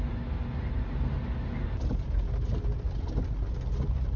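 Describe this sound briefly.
Steady engine and road noise inside a vehicle cab at highway speed, with a low hum.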